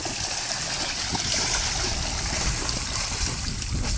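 Water sloshing and lapping steadily in an inflatable kiddie pool, stirred by children moving in it.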